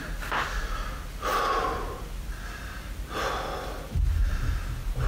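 A man breathing audibly through the mouth after a workout, a few breaths about two seconds apart, with a low rumble in the last second or so.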